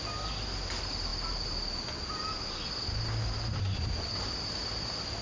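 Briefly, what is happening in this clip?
Forest insects, cricket-like, chirring in one steady high-pitched drone, with a few faint short chirps.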